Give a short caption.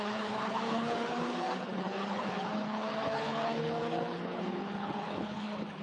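Rally car engine revving hard and climbing through the revs again and again as it accelerates, with tyres skidding and squealing.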